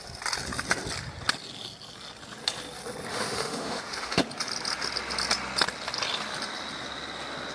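Kick scooter wheels rolling over rough tarmac, with several sharp clacks of the scooter striking the road, the loudest about four seconds in.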